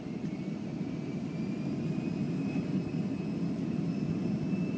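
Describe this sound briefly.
Boeing 737-500's CFM56 turbofan engines heard from inside the cabin over the wing.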